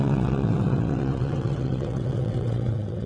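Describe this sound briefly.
Built LS3 V8 in a 1986 Camaro idling through its dual exhaust.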